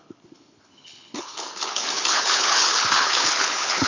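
Congregation applauding, starting suddenly about one and a half seconds in and continuing steadily.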